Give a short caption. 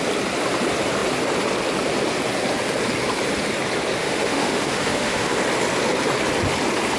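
Shallow rocky stream flowing over and around stones, a steady babble of running water.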